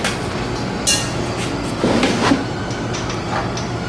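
Steel exhaust header pipes being handled against each other and the engine: a sharp metallic clink with a brief ring about a second in, then a duller knock and clatter about two seconds in, with a few small clicks over a steady low hum.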